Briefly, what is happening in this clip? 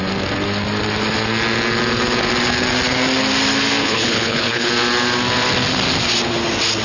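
Onboard sound of a BMW boxer-twin race motorcycle ridden hard.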